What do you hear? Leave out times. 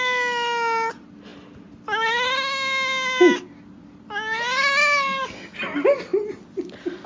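Domestic cat meowing: four long, drawn-out meows with pauses between, the last one shorter.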